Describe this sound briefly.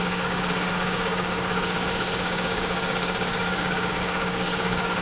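Super 8 film projector running: a steady mechanical whir with a constant hum that does not change.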